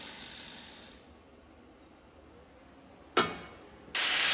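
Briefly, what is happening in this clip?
A plasma cutter hissing through steel tubing in several short cut-together bursts.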